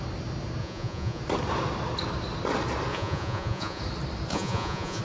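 Tennis ball being hit and bouncing on an indoor hard court: four sharp pops about a second apart, the third weaker, with short high shoe squeaks in between, over a steady low hum.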